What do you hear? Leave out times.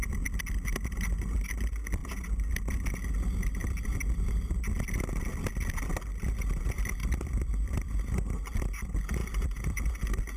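Wind rush and rumble on a mountain-bike-mounted action camera's microphone during a fast descent of a dirt trail. It is loud and continuous, with constant small knocks and rattles from the bike and mount bouncing over the rough ground.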